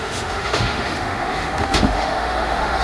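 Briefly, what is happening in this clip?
Police patrol car running with a steady hum, and a couple of short knocks as its open door is handled.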